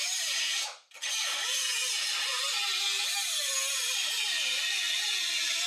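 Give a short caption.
Hand-held electric grinder working sheet-metal repair pieces, in three long runs with short stops between; the motor's pitch wavers up and down as the tool is pressed into the metal.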